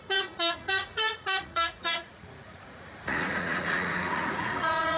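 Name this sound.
bus horn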